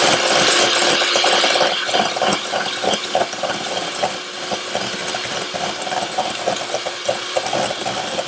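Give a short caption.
Electric hand mixer running steadily, its beaters whisking egg yolks and sugar in a stainless steel bowl, with an irregular clatter of the whisks against the metal. The yolks are being beaten until pale and fluffy.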